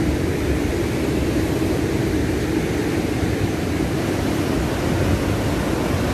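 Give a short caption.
Wind buffeting the microphone in a steady rumbling roar, over the sound of heavy surf on the shore.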